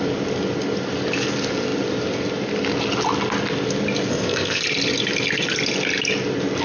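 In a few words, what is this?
pouring liquid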